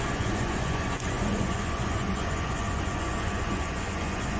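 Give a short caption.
Chevrolet pickup truck's engine idling steadily, heard close up from the open engine bay, with a steady hiss over the low running sound.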